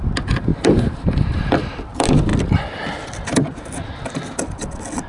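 Scattered sharp clicks and knocks of a flathead screwdriver working quarter-turn fasteners on the metal cover of a bus's rooftop air-conditioning pod, the loudest a bit over two seconds in. Wind rumbles on the microphone at the start.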